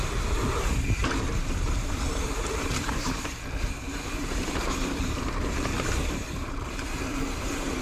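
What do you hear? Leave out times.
Mountain bike riding a dirt singletrack descent at speed: a steady rush of tyre rumble over the trail mixed with wind on the microphone.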